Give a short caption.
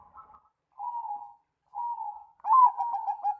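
Zebra doves cooing.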